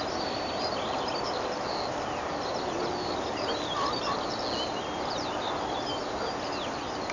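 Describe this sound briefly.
Many small birds chirping and twittering over a steady outdoor background hiss.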